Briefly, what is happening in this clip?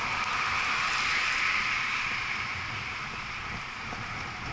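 Steady city traffic noise heard from a moving bicycle, with passing cars and buses.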